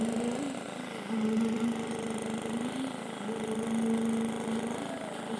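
Concrete poker vibrator running with a steady hum. Its pitch sags and recovers a few times as the poker is worked into the wet concrete.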